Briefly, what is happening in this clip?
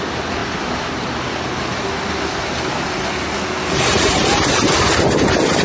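A steady low hiss.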